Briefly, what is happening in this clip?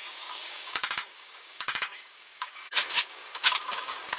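Hand hammer striking red-hot iron bar stock on an anvil, each blow ringing high and metallic.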